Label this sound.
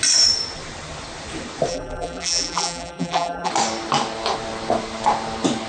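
horse hooves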